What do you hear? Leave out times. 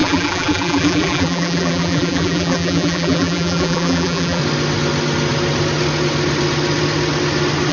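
Diesel injection-pump test bench running, driving a first-series Bosch VA rotary injection pump under calibration as a steady mechanical hum.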